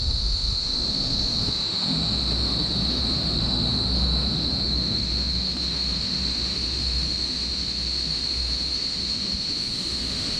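Vertical wind tunnel for indoor skydiving running: the steady rush of the fan-driven air column with a deep low rumble, wind buffeting the microphone, and a steady high-pitched whine over it.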